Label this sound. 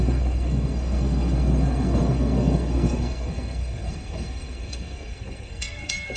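train, crossing bell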